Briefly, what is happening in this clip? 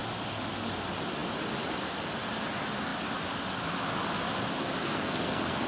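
G-scale model freight train rolling along its track.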